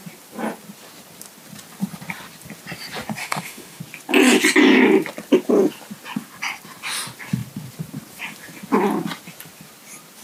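Yorkshire terrier puppies growling faintly, with the loudest growl about four and a half seconds in and another shorter one later, among scattered small clicks and scuffs.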